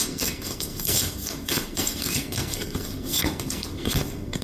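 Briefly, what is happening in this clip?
A deck of tarot cards being shuffled by hand: a quick, irregular run of soft card clicks and flicks, with two louder snaps late on.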